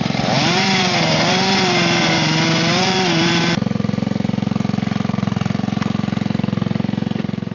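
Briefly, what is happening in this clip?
Engine-driven hydraulic log splitter running steadily, with a fast even pulse.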